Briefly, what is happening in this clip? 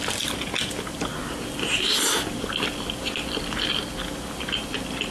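Close-miked chewing of food: irregular wet mouth clicks and smacks.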